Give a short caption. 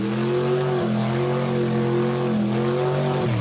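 Engine of a lifted mid-1960s Ford pickup mud truck, revved in quick repeated surges.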